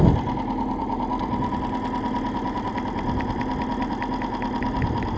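Outboard motor running steadily with an even hum. From about halfway through, a fast, light ticking of roughly five ticks a second runs over it.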